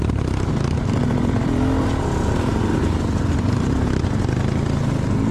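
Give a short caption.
A trail motorcycle's engine running under load, its pitch rising and falling again and again as the throttle is worked, over a dense low rumble.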